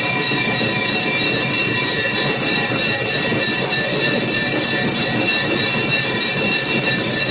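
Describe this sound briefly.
Temple bells clanging without pause, a loud, dense metallic ringing with several held tones.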